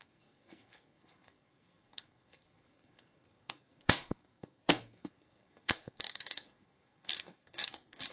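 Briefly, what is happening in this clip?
Socket ratchet wrench clicking through a run of short strokes as it unscrews the bottom nut of a Fox suspension fork's lower leg.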